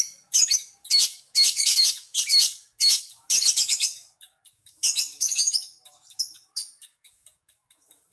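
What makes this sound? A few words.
lovebird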